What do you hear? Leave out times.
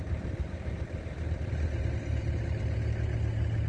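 Excavator diesel engine idling steadily with a low, even hum.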